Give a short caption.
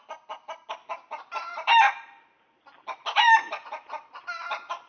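Chickens cackling.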